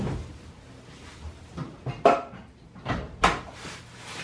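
A few knocks and bumps of kitchen cabinet doors and appliances being shifted, with a dull thud at the start and the loudest sharp knock about three and a half seconds in.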